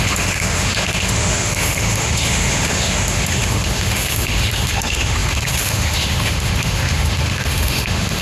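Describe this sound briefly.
Small birdbath fountain trickling and bubbling steadily over stones, with a low steady hum beneath and many short ticks and splashes scattered through.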